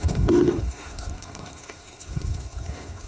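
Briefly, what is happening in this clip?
Beer-battered tempura broccoli deep-frying in hot oil with a steady sizzle.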